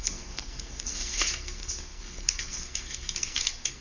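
Light, irregular clicks and rustles of hands handling insulated wires with metal crimp terminals and small parts in a clear plastic compartment box.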